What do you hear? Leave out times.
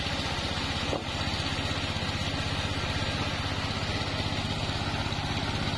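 Small engine-driven band sawmill running steadily as its blade saws sengon logs lengthwise, a continuous engine drone with a hiss from the cut.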